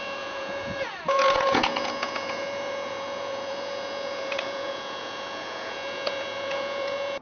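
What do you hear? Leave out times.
Timco LS6T-52 electric hydraulic log splitter.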